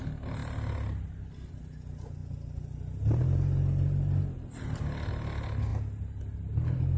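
Low rumble of a car's engine and road noise heard from inside the cabin, swelling louder for about a second around three seconds in and again near the end.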